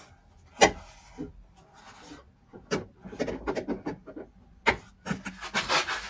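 Hands and pliers working inside a car door cavity to squeeze loose a plastic clip on the window-lift mechanism: three sharp plastic clicks about two seconds apart, then a stretch of rubbing and small knocks as the arm pushes against the door's soft inner membrane near the end.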